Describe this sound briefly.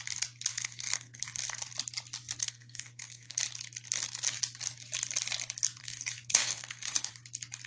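A Bakugan Battle Planet trading-card booster pack being crinkled and torn open by hand, in irregular bursts of crackling wrapper noise, over a steady low hum.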